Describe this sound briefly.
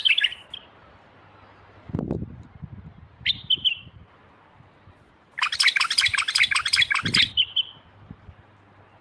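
Common bulbul singing.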